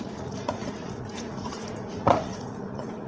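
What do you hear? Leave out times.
Hands working seasoning into raw tilapia fillets in a glass baking dish: soft wet squishes and drip-like ticks.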